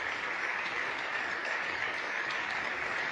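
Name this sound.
applause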